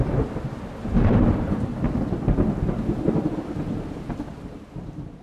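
Thunder from a nearby lightning strike: a rolling rumble that swells to its loudest about one and a half seconds in, then dies away over the next few seconds, with rain in the background.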